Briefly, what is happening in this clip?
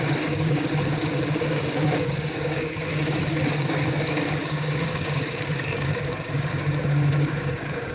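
Wood lathe running with a steady motor hum while a tool or abrasive works the spinning wood, with a rasping noise over the hum.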